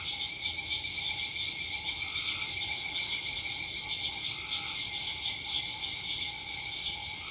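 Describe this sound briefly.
Evening chorus of crickets and other insects, a steady high-pitched drone, with frogs trilling steadily lower down.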